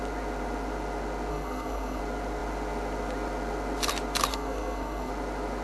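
A steady electrical-sounding hum and hiss, with two brief sharp clicks about half a second apart a little past the middle.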